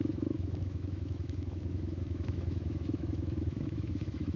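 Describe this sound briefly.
Single-cylinder trail bike engine, a Yamaha XTZ125, running under way on a muddy dirt trail, its pitch rising and falling with the throttle.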